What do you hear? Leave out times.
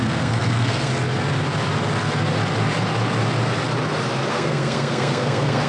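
A field of dirt-track stock cars running together at racing speed: a loud, steady drone of many engines.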